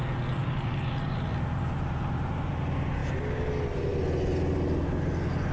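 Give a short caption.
Car engine and tyre noise heard from inside the cabin at highway speed, a steady low drone.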